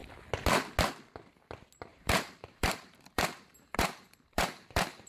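A string of handgun shots fired during an IPSC practical shooting stage: about eight loud, sharp cracks, mostly about half a second apart, with fainter cracks between them.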